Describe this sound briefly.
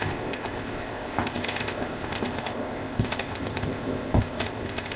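Grapefruits being handled and set into a stainless steel bowl: a couple of knocks and bursts of quick light clicking, over a steady low hum.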